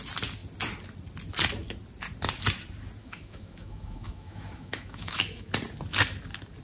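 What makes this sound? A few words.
slime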